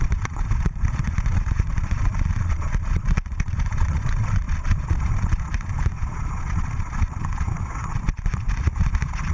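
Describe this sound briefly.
Loud, steady rumble of wind and road vibration on a handlebar-mounted camera as a mountain bike rides over rough dirt, grass and cobbles, with constant small jolts and rattle from the bumps.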